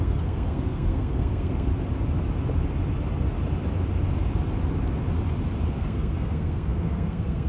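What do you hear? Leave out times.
Steady low road and tyre rumble heard inside a Tesla's cabin as the electric car creeps along at about 13 mph in stop-and-go traffic.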